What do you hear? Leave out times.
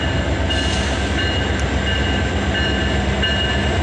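Train passing with its diesel locomotive's engine rumbling steadily and growing louder.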